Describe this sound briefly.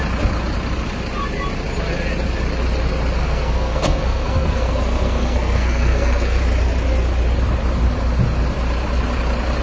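A heavy diesel emergency vehicle's engine running steadily at idle.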